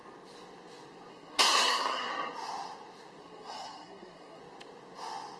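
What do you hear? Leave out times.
A lifter's strained grunt at lockout of a heavy barbell deadlift.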